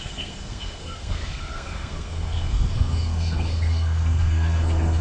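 Small birds chirping, then the steady drone of a plane's engine that builds up from about halfway through and grows louder.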